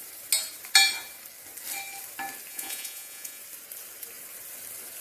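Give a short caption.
Small idli-batter appams frying in oil in a multi-cavity appam (paniyaram) pan with a faint, steady sizzle, while a steel spoon scrapes and turns them in their cups.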